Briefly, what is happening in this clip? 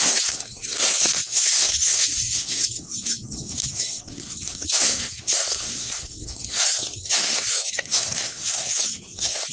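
A knife cutting hodan (eastern borage) plants at the base.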